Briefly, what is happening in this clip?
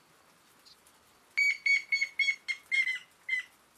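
Grey-headed woodpecker singing: five series of clear whistled notes, each a run of about six to ten evenly spaced notes that starts loud and fades away.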